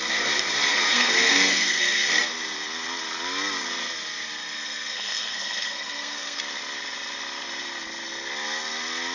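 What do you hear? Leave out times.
1955 Maico motorcycle's single-cylinder two-stroke engine running under way, its pitch rising and falling with the throttle.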